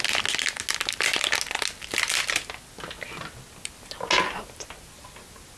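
A soft plastic packet crinkled right up against a small microphone: dense crackling for about two and a half seconds, then one more short crinkle a little after three and a half seconds in.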